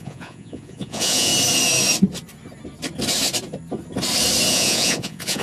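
Cordless drill running in three short bursts, the longest about a second, boring pilot holes into the spot welds of a 1969 Chevrolet C10's sheet-steel inner roof flange. Small clicks come between the bursts.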